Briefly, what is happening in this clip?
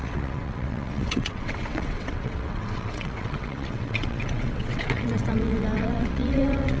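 Steady low hum of an idling car heard from inside the cabin, with small clicks and rustles of handling.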